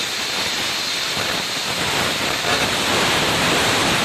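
Taiwan Power 40 A air plasma cutter cutting sheet steel: the arc and compressed-air jet make a loud, steady hiss. The operator says right afterwards that this cut was moved too slowly, so the arc popped and ran on air.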